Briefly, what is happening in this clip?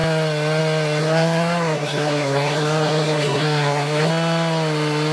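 Echo CS-590 Timber Wolf two-stroke chainsaw cutting through a white oak log at full throttle. The engine pitch dips and recovers again and again as the chain bites into the wood.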